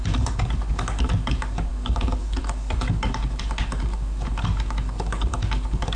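Typing on a computer keyboard: quick, irregular keystrokes, several a second, over a low steady hum.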